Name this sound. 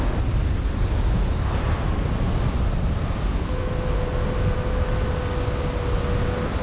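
wind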